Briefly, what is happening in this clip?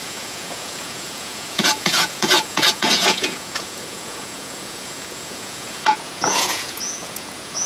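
A metal ladle clinking and scraping against a metal wok as pieces of yellow adobo are scooped and heaped.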